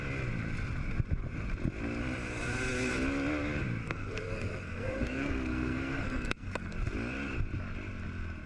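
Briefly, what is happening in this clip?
Off-road dirt bike engine at race pace, its pitch rising and falling again and again as the rider works the throttle and shifts gears, with scattered knocks and clatter from the bike over the rough trail.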